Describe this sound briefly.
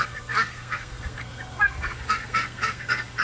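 Ducks calling from a hen and her ducklings.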